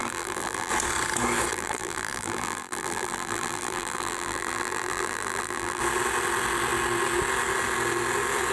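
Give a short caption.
KitchenAid tilt-head stand mixer running steadily, its beater working flour into peanut butter cookie dough until it comes together as a sticky dough.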